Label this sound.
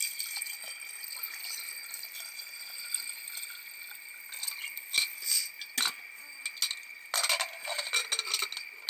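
pouring liquid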